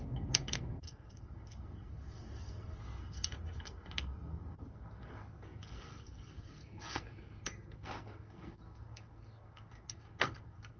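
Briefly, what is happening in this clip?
Small metallic clicks and light rustling of hands working a bicycle shifter and its gear cable.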